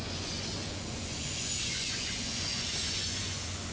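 Freight train gondola cars rolling past on the rails: a steady low rumble of steel wheels on track, with a higher hiss that grows louder around the middle.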